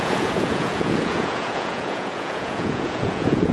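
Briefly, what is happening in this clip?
Wind buffeting the microphone over the wash of ocean surf against rocks, steady throughout with a few stronger gusts.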